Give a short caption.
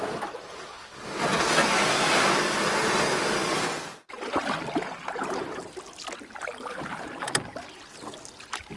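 Creek water running and trickling over rocks, with small splashes and knocks.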